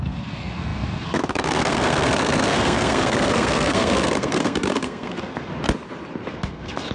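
Daytime coloured-smoke fireworks firing in a barrage. A rising rush builds, and about a second in it breaks into a dense, loud salvo of crackling reports that lasts about four seconds and cuts off. A few single sharp bangs follow.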